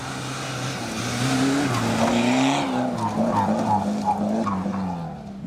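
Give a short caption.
Rally car engine revving hard through a loose gravel corner.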